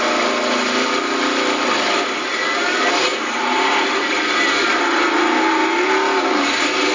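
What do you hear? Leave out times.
A 4x4 mud truck's engine running loud and revving, its pitch rising and falling over and over.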